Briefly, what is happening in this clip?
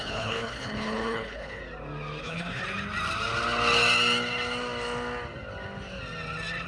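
A car doing donuts: its engine revs hard, rising and falling, while the spinning rear tyres squeal and skid.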